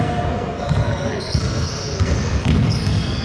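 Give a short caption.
A basketball bouncing on a hardwood gym floor, with voices echoing around a large hall, and a few short high steady tones.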